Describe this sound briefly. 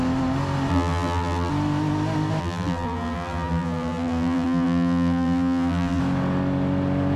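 Pre-1965 racing saloon car's engine at full throttle on track, its note climbing steadily through each gear and falling sharply at several gear changes and lifts.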